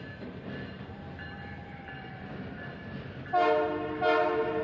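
Canadian Pacific Holiday Train running steadily across a bridge, then sounding its locomotive horn, a chord of several steady notes, in two blasts starting about three and a half seconds in, the second following straight on from the first and still sounding at the end.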